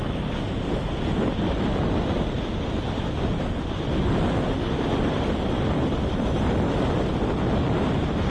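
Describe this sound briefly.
Loud, steady wind rushing over the microphone of a phone held on a moving motorcycle at speed.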